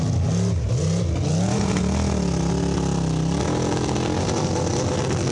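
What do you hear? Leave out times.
Lifted mud truck's engine revving hard as it churns through a mud pit.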